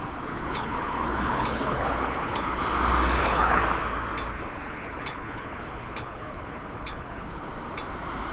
Brugge, België - Red light signal
During an heavy traffic at the Katelijnepoort, a red light signal sounds the traffic for blind people. The swing bridge sounds its alarm because a barge is approaching.